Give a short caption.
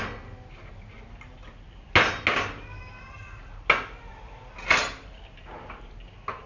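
A knife struck against the tops of tin cans of milk to punch them open: about a dozen sharp metallic knocks at irregular intervals, some in quick runs of two or three.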